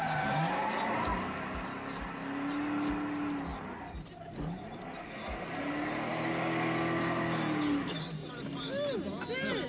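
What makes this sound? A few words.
car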